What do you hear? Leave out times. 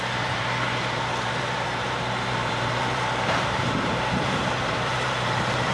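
JCB backhoe loader's diesel engine running steadily as the machine drives closer, growing gradually louder.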